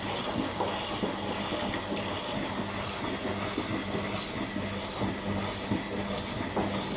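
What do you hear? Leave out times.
Indesit front-loading washing machine spinning: the drum motor runs with a steady hum and a high whine that wavers up and down, with a few light knocks.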